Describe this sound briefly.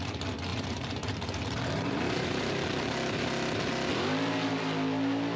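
Drag racing cars' engines: a steady rumble.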